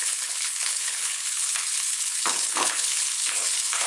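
Oil sizzling in a very hot wok as cold cooked rice goes in on top of frying garlic, ginger and onions, with a couple of short knocks about two and a half seconds in.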